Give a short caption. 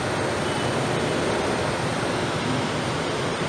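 Steady hiss-like background noise with a faint low hum, with no speech or singing.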